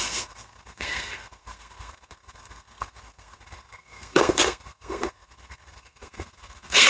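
Welsh terriers sniffing and breathing close to the microphone: short puffs of breath, one loud sharp exhale about halfway through, and a quick run of panting breaths near the end.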